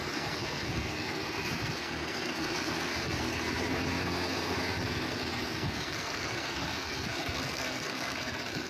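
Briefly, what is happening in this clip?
Motorcycle engine running steadily at road speed, heard from the rider's seat, with a strong wind rush over the microphone.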